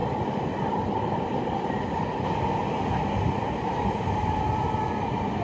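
Electric train running along the tracks: a steady rumble of wheels on rails with a constant whine held over it.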